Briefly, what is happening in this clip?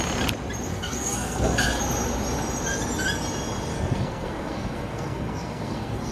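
Double-decker electric tram coming to a stop: rolling and braking noise with short, high metallic squeals.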